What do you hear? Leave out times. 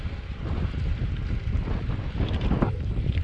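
Wind buffeting the microphone of a moving bicycle.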